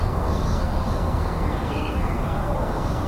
Egenolfstraße, Limburg an der Lahn, Deutschland - Sonntagmorgenstimmung
Landkreis Limburg-Weilburg, Hessen, Deutschland, 15 May 2022